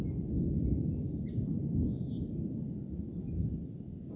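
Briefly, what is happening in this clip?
Thunder from a supercell thunderstorm: a long, low rolling rumble that slowly fades.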